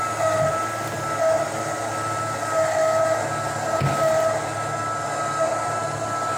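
Litter-Robot 3 automatic litter box running its cleaning cycle: the globe's drive motor turns the drum with a steady whine over a low hum, with repeated short squeaks and one sharp click about two thirds of the way in. The owner finds this unit's running noise very loud, and says it has grown louder with use.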